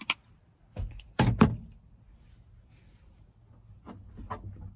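A few knocks and thumps of a hand working against the back window glass inside a pickup truck's cab. The loudest pair comes about one and a half seconds in, with weaker taps near the end.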